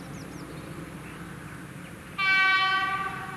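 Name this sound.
train horn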